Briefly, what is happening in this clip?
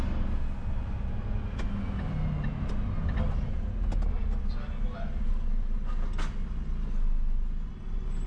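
Refuse collection truck (dustcart) engine running as the truck drives, a steady low rumble.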